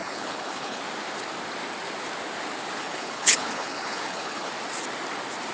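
Shallow river rushing steadily over a rocky riffle. One brief sharp click about two-thirds of the way through.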